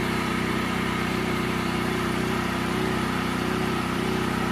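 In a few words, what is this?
generator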